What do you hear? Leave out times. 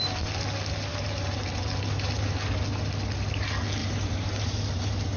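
Food bubbling and sizzling on the stove.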